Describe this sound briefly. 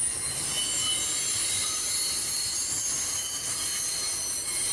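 Steel wheels of long SCT PQIY freight wagons squealing on a tight curve as the train rolls past. Several high-pitched tones overlap and waver, over a low rumble from the wagons.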